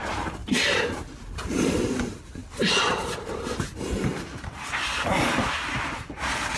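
A climber's hard breathing while squeezing through a tight sandstone chimney: irregular breaths and exhales, with two loud, sharp breaths, about a second in and about three seconds in.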